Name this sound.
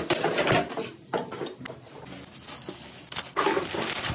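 food handling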